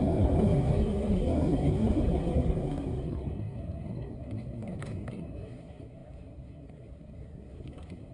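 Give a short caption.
Mountain bike rolling fast down a dirt trail, heard from a helmet camera.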